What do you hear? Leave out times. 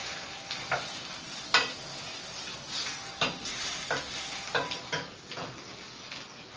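Shrimp sizzling softly in a stainless steel pot as a wooden spatula stirs and scrapes them, with a dozen or so sharp knocks of the spatula against the pot.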